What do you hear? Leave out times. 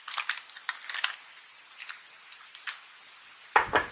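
Foil-lined Piattos chip bag crinkling loudly in irregular bursts as it is handled and opened, with a few soft low thuds from the bag being handled.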